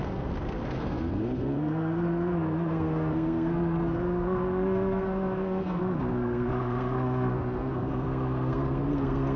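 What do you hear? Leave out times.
Race car engine heard from on board at racing speed.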